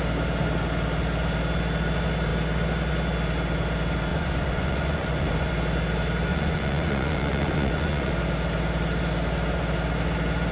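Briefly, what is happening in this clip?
Heavy truck's diesel engine running steadily at an even speed.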